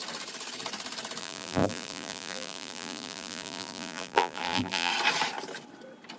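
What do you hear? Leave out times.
Hand trigger spray bottle being squeezed several times, misting diluted coil cleaner onto an air-conditioner coil: faint trigger clicks and short hissing sprays.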